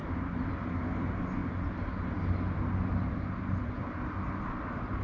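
Steady low wind rumble and hiss on the microphone.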